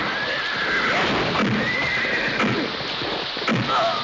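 Soundtrack of a fight in the rain: a haze of falling rain with sharp hits, and several high, drawn-out cries that arch up and level off, about one every second.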